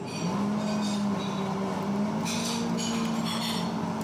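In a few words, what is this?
coffee grinder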